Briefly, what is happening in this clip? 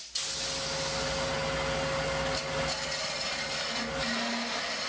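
Several short blasts of compressed air from a blow gun clearing shavings out of a hollowed oak barrel blank.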